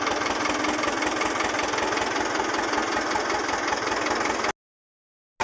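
Small tractor's engine running steadily while driving, with an even low pulsing beat. The sound cuts out abruptly for just under a second near the end.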